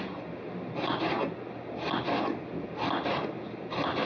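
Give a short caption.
Kitchen knife chopping eggplant, the blade knocking on a plastic cutting board.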